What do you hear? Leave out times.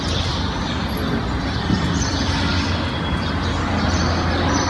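Steady room ambience of a large hall: a constant low hum under an even background noise, with no distinct event standing out.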